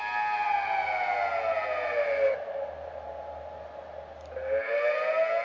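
Delta civil-defence siren sounding the Austrian 'Alarm' signal, the rising and falling wail that warns of danger. Its chord holds at full pitch, falls over about two seconds to a low, quieter tone, then climbs again about four and a half seconds in.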